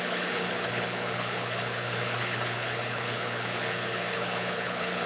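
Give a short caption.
Craftsman 12-inch radial arm saw running steadily while wooden hive-frame top bars are fed through it to cut rabbets on their ends.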